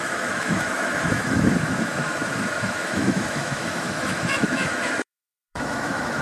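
Outdoor background noise: a low, uneven rumble under a steady high hum, with a few faint high chirps about four and a half seconds in. The sound drops out completely for about half a second just after five seconds.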